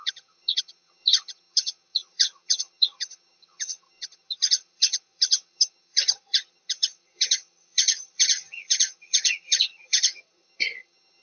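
Ruby-throated hummingbird calling: a long series of short, high chip notes, scattered at first and then coming evenly about two to three a second, stopping shortly before the end.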